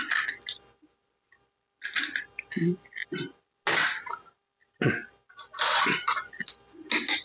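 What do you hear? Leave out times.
A raw egg cracked against the rim of a ceramic bowl and its shell pulled apart, with scattered clicks and knocks.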